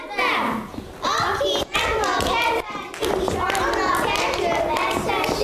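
Young children's voices chanting together on a stage, with a few sharp hand claps among them.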